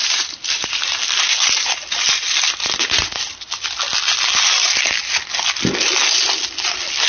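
Crinkly packaging being torn open and unwrapped by hand, with irregular crackles and rustles.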